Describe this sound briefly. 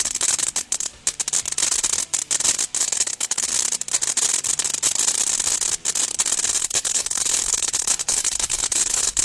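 Black Cat Energizer ground fountain firework spraying sparks.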